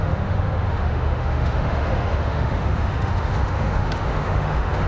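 Steady low rumble of outdoor background noise, unchanging throughout.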